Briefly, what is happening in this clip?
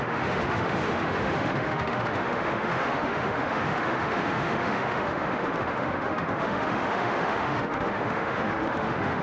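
Steady wind rush and road noise on the microphone of a moving Suzuki Smash 115 motorcycle, even and unbroken throughout.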